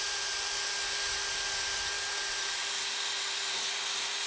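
Cordless drill spinning a steel wire cup brush against the aluminium side cover of a Honda Monkey engine: a steady motor whine under a scratchy hiss of wire scrubbing baked-on grime off the metal.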